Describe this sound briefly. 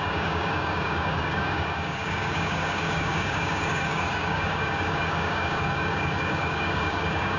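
Harrison metal lathe starting up.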